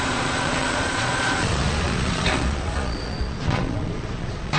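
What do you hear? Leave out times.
Aluminium lid and pot of a biryani handi clanking as the lid is lifted off and a metal spoon goes into the rice.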